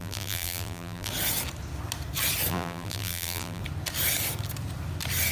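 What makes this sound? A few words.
vegetable peeler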